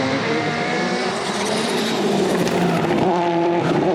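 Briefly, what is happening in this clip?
Rally car engines, a Citroën C3 and a Ford Fiesta among them, running hard through the gears: the pitch climbs steeply and drops back at each upshift, again and again as one car after another accelerates past.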